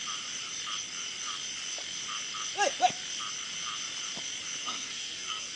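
Frogs croaking in a steady chorus, one repeating call about twice a second, over a steady high insect-like trill. A brief, louder sound with a wavering pitch stands out about halfway through.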